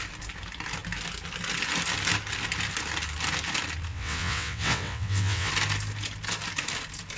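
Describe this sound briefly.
Plastic noodle bag crinkling and dry pancit canton noodles crackling as they are pulled apart by hand and dropped into a wok of broth, a continuous busy rustle of small crackles.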